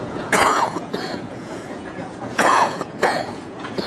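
Audio of footage from inside an airliner cabin during severe turbulence: a steady rushing cabin noise with four sudden loud bursts, likely coughs or cries.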